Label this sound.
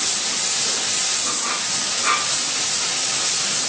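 spray gun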